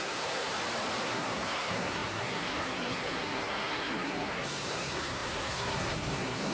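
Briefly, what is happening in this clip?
F/A-18 Super Hornet jet engines running at high power for catapult launches from a carrier flight deck: a loud, steady rushing noise.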